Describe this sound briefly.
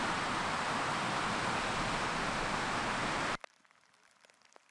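Rushing water of a rocky mountain stream, a steady loud rush.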